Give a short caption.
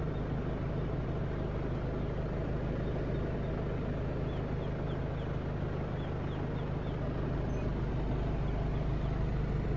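Isuzu Panther's engine running steadily with a low, even hum.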